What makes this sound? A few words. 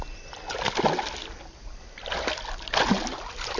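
water splash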